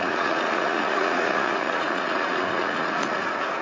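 Steady, even hiss of noise from a DVD concert recording as its playback starts, cutting in abruptly just before the start and holding level throughout.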